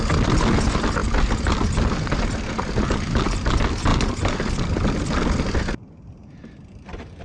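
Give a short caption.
Full-suspension mountain bike (2021 Giant Reign Advanced Pro 29) riding fast down rocky slickrock, heard from a camera on the rider. Wind rushes over the microphone while the tyres rumble over rock and the bike rattles and clacks over bumps.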